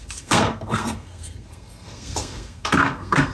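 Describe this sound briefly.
A cardboard parcel being opened by hand.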